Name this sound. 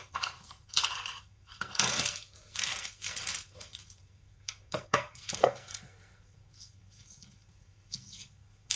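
screws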